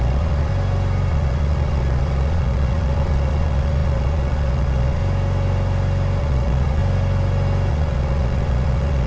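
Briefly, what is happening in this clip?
Honda GX390 single-cylinder petrol engine on an 8 kVA generator running steadily with a low hum, unloaded during the controller's cool-down period before automatic shutdown.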